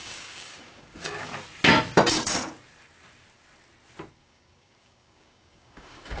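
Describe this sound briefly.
Hard objects being handled on a desk, clinking and clattering against each other in three uneven bursts, with scattered small clicks in between.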